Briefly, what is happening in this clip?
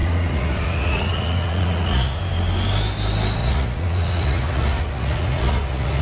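Motorboat engine pulling away and speeding up.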